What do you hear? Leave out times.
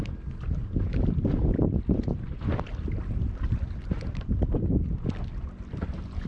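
Strong wind buffeting the microphone on a small inflatable boat in a choppy sea, in uneven gusts, with a few brief high squeaks.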